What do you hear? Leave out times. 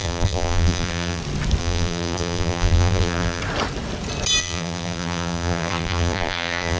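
Scattered metallic clinks and knocks as an MB-750 steel foot trap, its cable and a rebar drowning rod are handled.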